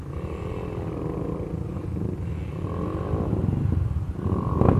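Dirt bike engines running and revving in a shallow river crossing, the pitch rising and falling unevenly. A sharp knock comes near the end.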